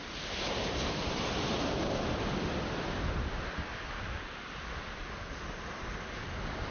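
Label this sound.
ocean surf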